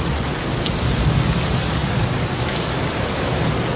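Heavy tropical rain falling on a car's windshield and roof, heard from inside the car, steady throughout with a low rumble underneath.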